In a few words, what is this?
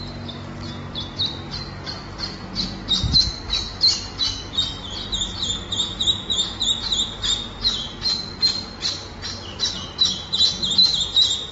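duckling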